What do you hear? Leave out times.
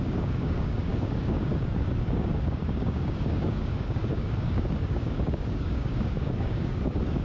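Steady low rumble of wind rushing over the microphone and tyre noise from a car driving at a constant speed on an asphalt road, with no breaks or changes.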